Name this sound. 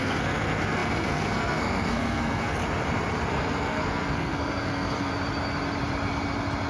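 bus engine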